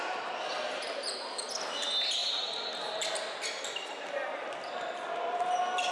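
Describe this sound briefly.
A basketball being dribbled and bouncing on a hardwood gym floor during play, many sharp bounces in quick succession, with short high sneaker squeaks and indistinct shouting voices echoing in the large gym.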